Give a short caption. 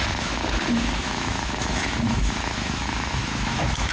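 Kitten purring softly and steadily while being brushed.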